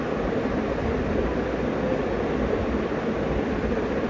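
Steady background noise: an even hiss with a low hum underneath, with no distinct events.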